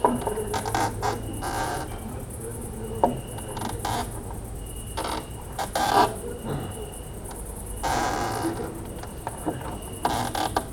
yard window - two crickets on a full moon night